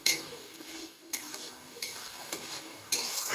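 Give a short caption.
Metal spatula scraping and clinking against a steel kadai while egg curry masala sizzles in the pan.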